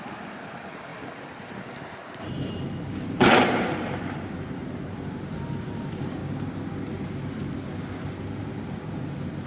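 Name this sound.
tear gas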